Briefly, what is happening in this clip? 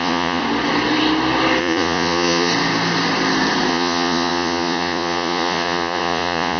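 Seaside ambience: a steady haze of wind and water, with engines passing several times, their pitch rising and falling, and a few sharp clicks.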